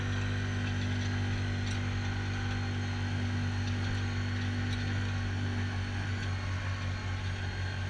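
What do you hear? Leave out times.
Yamaha Rhino side-by-side UTV's engine running steadily under way, with scattered clicks and rattles from the vehicle and a steady high whine alongside.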